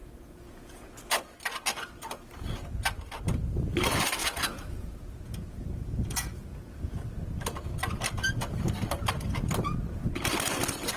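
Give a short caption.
Cold Toro SnowHound 20 snowblower engine being pull-started again and again.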